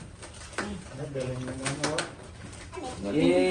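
Soft, low-pitched voices with curving pitch, and short clicks and crinkles of gift wrap being handled.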